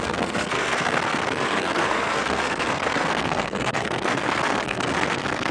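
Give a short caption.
Motorboat running at speed over choppy water: steady rushing engine and water noise, with wind buffeting the microphone throughout.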